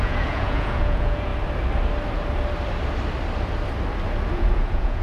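Steady city street traffic noise with a heavy low rumble and no distinct events.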